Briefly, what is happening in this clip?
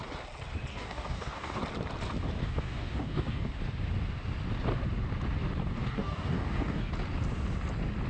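Wind rushing over an action camera's microphone as a mountain bike descends at speed. Tyres run over gravel and the bike knocks and rattles over bumps.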